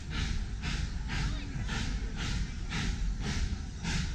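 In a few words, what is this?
footsteps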